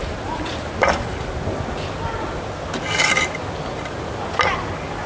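Two sharp knocks about three and a half seconds apart, with a short scrape between them, as a wooden straightedge is set against and across a concrete-block wall.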